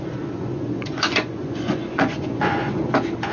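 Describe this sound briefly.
Watercolour paper being pulled tight and refixed on a drawing board.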